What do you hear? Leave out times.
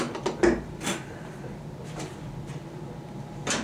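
Metal parts of a Subaru Lineartronic CVT being worked loose and handled during teardown: many light metallic clicks and knocks.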